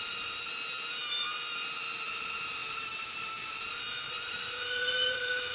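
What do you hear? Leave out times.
BetaFPV Aquila16 FPV quadcopter's motors and propellers whining steadily.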